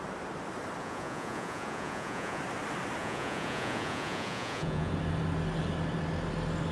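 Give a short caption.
Surf breaking on a sandy beach, a steady rush that slowly grows louder. It is cut in between engine sounds.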